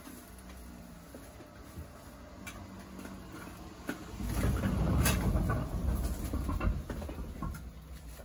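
A clear plastic garbage bag full of plastic bottles rustling and crinkling as it is handled. It is loudest for about three seconds in the second half, with a low rumble under it and one sharp click.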